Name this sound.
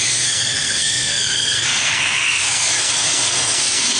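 flywheel generator rig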